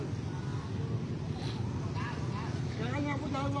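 A steady low rumble of road traffic, with people's voices talking from about three seconds in.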